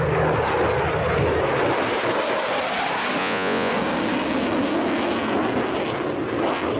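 Fighter jet flying past at an airshow: a loud, steady rushing jet noise.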